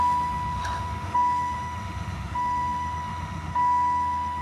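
1996 Chevy Impala SS's dashboard warning chime, most likely the seatbelt reminder, dinging four times about 1.2 seconds apart. Under it is the low steady hum of the just-started 5.7-litre LT1 V8 at idle.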